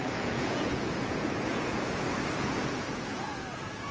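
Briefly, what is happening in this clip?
Ocean surf breaking and washing up a sandy beach, with wind buffeting the microphone. Faint voices sound through it in the background.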